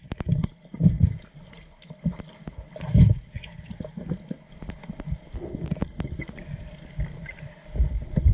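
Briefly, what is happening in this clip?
Water gurgling and sloshing around a GoPro camera in the sea, with irregular dull knocks and surges.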